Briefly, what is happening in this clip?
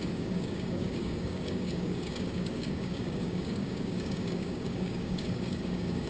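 Steady background hiss with a low hum, even in level, with no distinct events.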